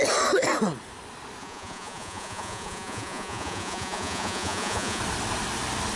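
A car driving past on a wet road, the hiss of its tyres on the water swelling gradually to a peak about four seconds in and then fading slightly.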